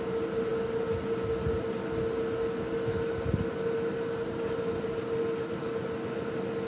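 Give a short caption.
Leonics Apollo SPN solar pump inverter cabinet running: a steady fan-like hum with a constant mid-pitched whine.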